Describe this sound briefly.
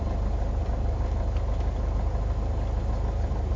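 Single-engine light aircraft's piston engine and propeller running steadily, heard from inside the cockpit during the landing rollout.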